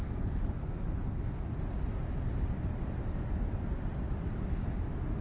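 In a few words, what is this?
wind noise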